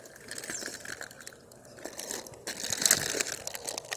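Plastic snack wrappers and packages crinkling and rustling as they are handled and shifted about in a cardboard box. The sound grows louder about three seconds in.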